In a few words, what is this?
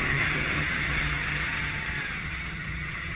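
snowmobile engine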